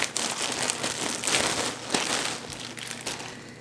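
Clear plastic garment bag crinkling as it is handled and pulled open, the crinkling thinning out toward the end.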